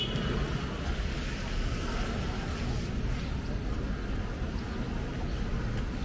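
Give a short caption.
Steady low rumble of city traffic.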